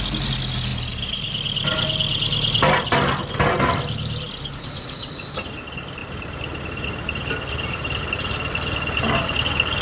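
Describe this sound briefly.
Small decorated trucks pulling away, their diesel engines running, with horn toots.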